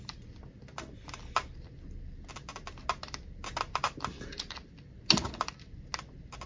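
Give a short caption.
Irregular clicks, taps and light rubbing from hands handling a radio-controlled rally car's wheels and rubber tires.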